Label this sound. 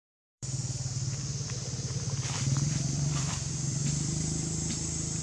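insects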